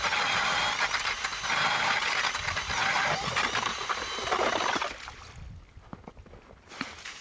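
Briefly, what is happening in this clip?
Cordless 18-volt drill driving an ice auger into ice: the motor whines.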